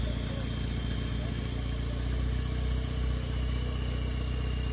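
Off-road 4x4 vehicle's engine running steadily at low revs, with a faint high whine slowly falling in pitch.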